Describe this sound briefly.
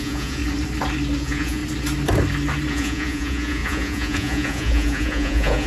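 Light clicks and knocks of a pepper shaker and of handling a fish in a ceramic bowl.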